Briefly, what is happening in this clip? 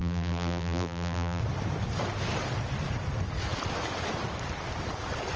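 Small lake waves washing up onto a sand beach, under a steady low rumble of wind on the microphone.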